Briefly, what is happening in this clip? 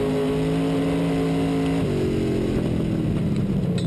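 Dirt-track race car engine at racing speed, heard from inside the cockpit.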